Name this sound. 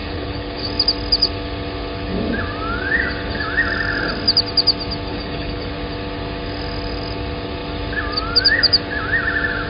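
animal call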